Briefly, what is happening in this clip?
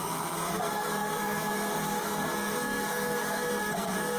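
Desktop CNC engraver running: a steady whir from its 775 spindle motor.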